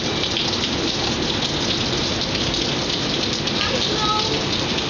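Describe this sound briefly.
Steady rain pouring down during a rainstorm: an even hiss of rain on the ground and surfaces that does not let up.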